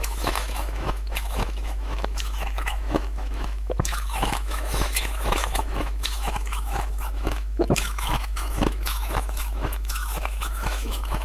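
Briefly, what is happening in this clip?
Close-miked biting and crunching of hard purple rock-candy crystals: a steady run of sharp cracks with chewing in between, under a constant low hum.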